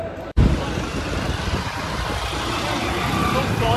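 Road traffic heard from a moving open vehicle at night: a steady rumble of engines and road noise, heaviest in the low end. It begins abruptly about half a second in, after a moment of quiet indoor room tone.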